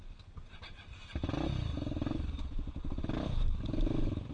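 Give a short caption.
Air-cooled single-cylinder engine of a Honda Tornado trail bike bored out to 293 cc, running at low revs over rough ground with throttle blips.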